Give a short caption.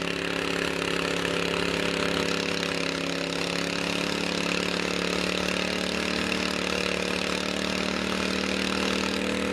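Red garden tractor's engine running hard under load as it pulls a weight-transfer sled, a steady note with slight wavering in pitch.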